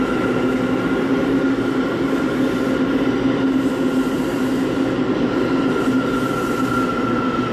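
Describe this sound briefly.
New York City subway train running through the station.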